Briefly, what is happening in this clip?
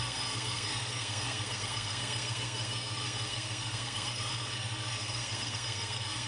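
Boosted Dodge Charger SRT8 V8 running on a chassis dyno.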